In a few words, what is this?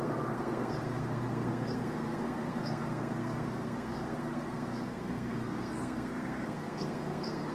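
cricket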